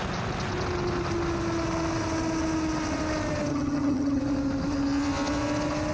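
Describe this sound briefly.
A 1000cc sportbike engine heard from onboard at high revs on a race track, its pitch rising and falling with the throttle through a series of corners.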